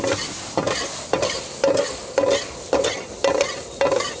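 Metal spatula scraping and knocking in a metal frying pan about twice a second, each stroke ringing briefly, over the hiss of onions, green chillies and tomatoes frying in butter.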